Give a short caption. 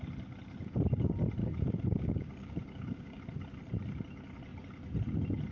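Portable air compressor's engine running steadily.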